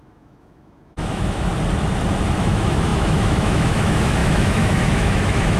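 A faint steady hiss, then about a second and a half in a sudden switch to loud, steady road noise inside a moving vehicle's cabin: engine and tyres running on a snow-covered road.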